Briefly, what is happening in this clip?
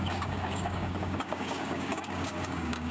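Caterpillar 320C excavator's diesel engine running as the machine swings and works its boom.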